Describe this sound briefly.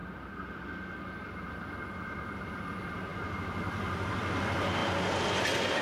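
A diesel-hauled container freight train, led by three locomotives of the 81, X and G classes, approaches with its engines growing steadily louder.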